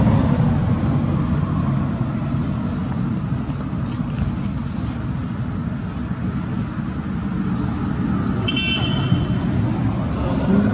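Steady rumble of road traffic, with a brief shrill high-pitched sound about eight and a half seconds in.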